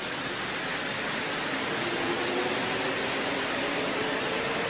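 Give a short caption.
Concarril NM-83A rubber-tyred metro train pulling out of an underground station.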